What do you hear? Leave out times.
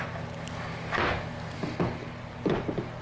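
Short wooden knocks and rubs as a board and a plastic box are handled and set down on a workbench, five or so scattered thumps over a steady low hum.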